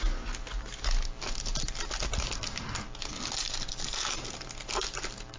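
A foil trading-card pack wrapper being torn open and crinkled by gloved hands, a run of crackling rips that starts about a third of half a second in and fades out near the end.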